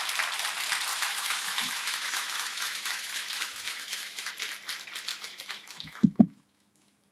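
A large audience applauding, a dense patter of hand claps that fades out about six seconds in. Two short low thumps come right as it ends.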